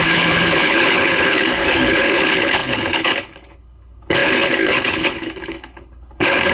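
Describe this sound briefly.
Countertop blender pulsed on and off while chopping fruit chunks with juice and water: a short burst.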